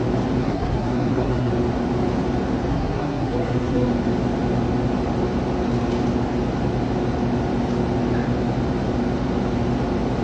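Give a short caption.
Steady hum of running machinery with a fixed pitch.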